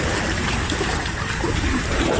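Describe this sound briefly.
Water sloshing and splashing around an elephant wading through a muddy river.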